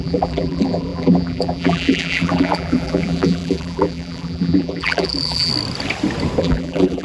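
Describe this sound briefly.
Irregular knocks, clicks and splashes as a hooked barramundi is fought close beside a small boat on a spinning rod.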